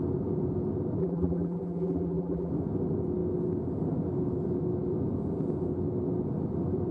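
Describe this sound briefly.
Steady cabin noise inside an Airbus A321-231 in flight: the rush of airflow and the drone of its IAE V2500 turbofan engines, with a constant hum under it.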